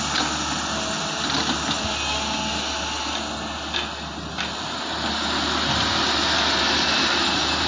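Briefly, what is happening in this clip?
Tata Hitachi 200 tracked excavator's diesel engine running steadily under load while digging soil, with a few sharp knocks.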